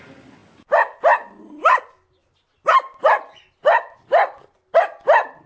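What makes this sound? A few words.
dog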